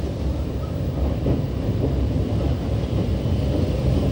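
Red Rhaetian Railway electric train running along street-running track toward the listener: a steady low rumble that grows slightly louder.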